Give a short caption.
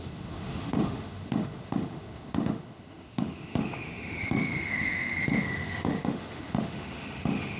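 Aerial fireworks bursting.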